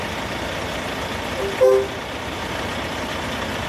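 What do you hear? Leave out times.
Heavy tri-axle dump truck's diesel engine idling steadily.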